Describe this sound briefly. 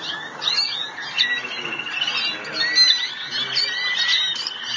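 Several Malinois Waterslager canaries singing at once, their songs overlapping in rapid rolling trills and long held notes.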